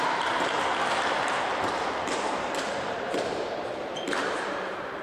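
Echoing indoor volleyball-hall noise that slowly fades, with a few sharp thuds of a ball hitting the wooden floor and a brief high squeak about three and a half seconds in.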